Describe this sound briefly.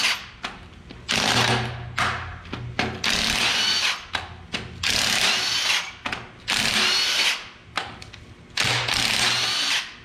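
Cordless impact wrench breaking loose and spinning out the cylinder head bolts on a 12-valve Cummins 5.9 diesel.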